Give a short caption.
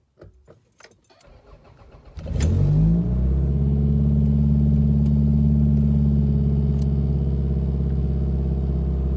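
A few clicks.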